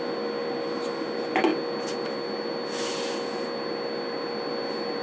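A steady high test tone of about 5 kHz from the bench test equipment, over a steady hiss and hum. A sharp double click comes about one and a half seconds in, a key on the test set being pressed.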